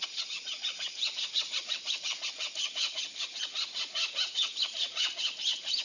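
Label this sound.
animal call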